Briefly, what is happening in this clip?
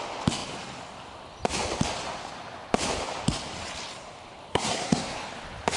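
Shogun "Poisonous Spider" small-bore multishot fireworks cake firing shot after shot.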